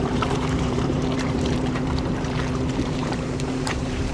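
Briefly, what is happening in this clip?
Ski boat's engine idling with a steady hum, with wind buffeting the microphone.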